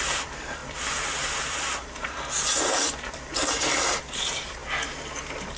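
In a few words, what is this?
slurping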